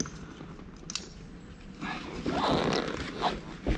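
Rock straps being cinched down over firewood on a motorcycle's rear rack: two sharp clicks, then a scraping rustle of about a second and a half as a strap is pulled tight over the load.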